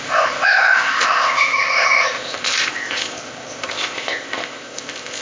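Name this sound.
rooster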